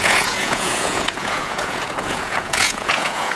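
Ice hockey skates scraping and hissing across outdoor ice, a steady grinding rush of blades. A few sharp clicks of hockey sticks and puck cut through it.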